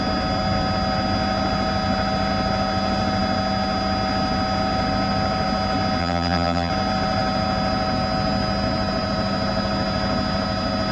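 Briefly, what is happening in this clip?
News helicopter's turbine and rotor noise heard from on board: a steady drone with several held whining tones over a hiss.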